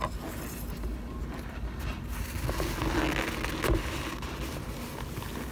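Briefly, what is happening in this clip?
Metal spoon working through a foil pan of cornstarch chunks: light crunching and squeaking of the chunks.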